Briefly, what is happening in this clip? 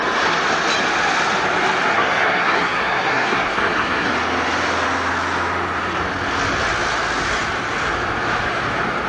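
Amsterdam street tram running along its street track amid city traffic.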